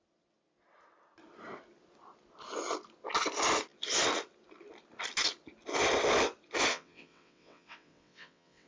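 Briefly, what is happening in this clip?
Blowing on hot instant ramen noodles to cool them.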